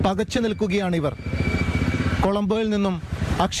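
Men's voices talking, and in a pause of about a second a vehicle engine is heard running close by, a low steady pulsing with a faint whine, before the talk resumes.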